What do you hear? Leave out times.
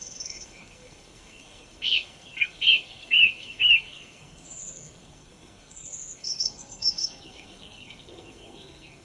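Birds singing: a run of varied chirps, rapid trills and whistled slurring notes in short phrases, with brief pauses between them.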